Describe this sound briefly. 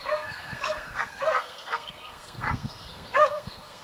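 Dogs barking.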